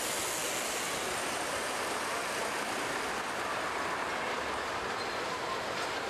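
Standard gauge tinplate model trains running on three-rail metal track: a steady, loud rumble and rattle of metal wheels on the rails.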